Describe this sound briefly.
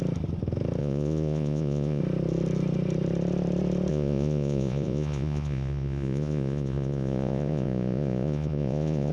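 Sport quad's engine running hard on sand dunes, close to the on-board camera, its pitch rising and falling over and over as the throttle is opened and eased off.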